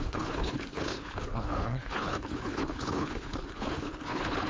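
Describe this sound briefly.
Mountain bike rolling fast down a rough dirt and rock trail: tyre noise and the bike rattling and clicking over bumps.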